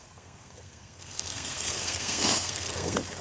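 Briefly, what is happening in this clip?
Dry leaf litter rustling and crunching.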